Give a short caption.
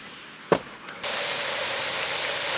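Sharp slaps and thuds of hands and feet striking a concrete ramp during parkour moves, over a steady high insect trill.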